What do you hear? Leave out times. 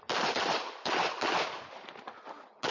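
Semi-automatic pistol fired rapidly in quick pairs and short strings, with brief pauses between groups while the shooter moves and engages new targets during a timed practical-shooting stage.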